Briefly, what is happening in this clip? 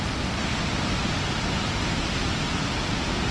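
Ruby Falls, a cascading waterfall, rushing steadily and loudly.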